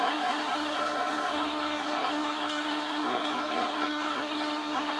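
NUC masticating (low-speed, cold-press) juicer running, its motor and gearbox giving a steady hum with a whine as it drives the auger.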